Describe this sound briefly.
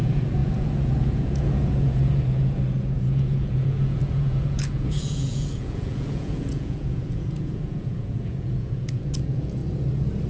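Steady low engine-like rumble running throughout, swelling and easing a little, with a few faint light clicks.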